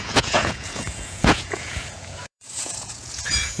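Scuffs and a few sharp knocks as someone moves over gritty pavement with a handheld camera jostling, then a brief sudden dropout in the middle.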